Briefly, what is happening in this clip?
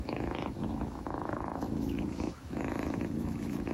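Kitten purring steadily and quietly close to the microphone, the purr broken by a brief pause now and then, with a few soft clicks over it.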